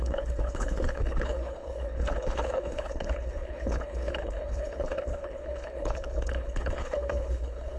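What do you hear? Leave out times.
A bike being ridden along a trail, heard through a mounted camera. Wind rumble buffets the microphone over a steady hum.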